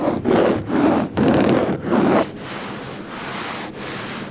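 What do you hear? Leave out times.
Fingernails and fingertips scratching and rubbing coarse woven sofa upholstery fabric.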